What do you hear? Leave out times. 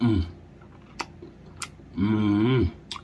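A man chewing a mouthful of food with scattered wet mouth clicks.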